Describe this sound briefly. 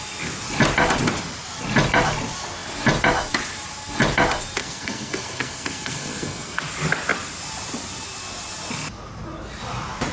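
Repeated wooden knocks and clicks, the sound of boards being set down and fixed.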